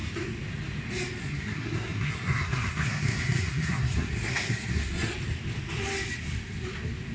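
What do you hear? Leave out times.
Covered grain hopper cars of a long freight train rolling past close by: a steady heavy rumble of steel wheels on rail, with scattered clicks and brief squeaks.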